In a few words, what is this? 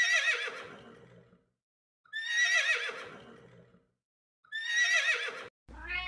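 horse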